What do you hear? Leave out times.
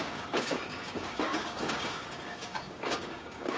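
Passenger train wheels rolling slowly over rail joints and switch points, giving a steady rumble with irregular clanks and clicks, and a faint wheel squeal now and then.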